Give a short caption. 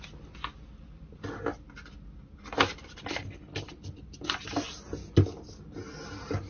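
Sheet of white copy paper being folded, creased and unfolded by hand on a tabletop: irregular rustles, crinkles and sharp crease strokes, louder at several points.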